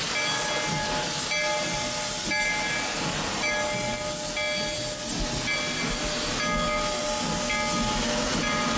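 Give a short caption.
Narrow-gauge steam locomotive, Rio Grande No. 340, hissing loudly and steadily as it vents clouds of steam.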